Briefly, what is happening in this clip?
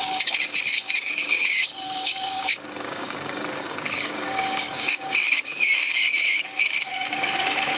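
Metalworking lathe motor running with a steady hum while a needle file is held against the spinning workpiece.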